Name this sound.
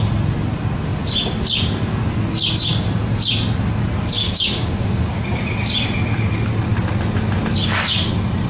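bird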